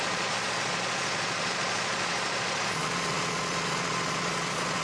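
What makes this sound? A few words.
engine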